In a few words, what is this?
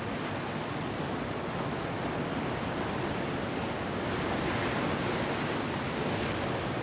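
ocean waves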